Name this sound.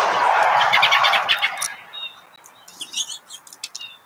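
songbird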